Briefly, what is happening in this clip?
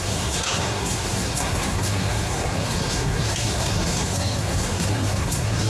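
Hands kneading and squishing slime mixed with orange paint: faint scattered wet clicks and crackles.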